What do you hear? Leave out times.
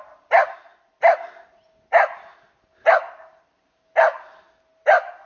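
A Samoyed barking in play.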